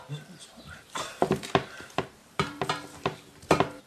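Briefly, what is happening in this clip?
Food-preparation handling of a raw chicken in a stainless steel roasting tray.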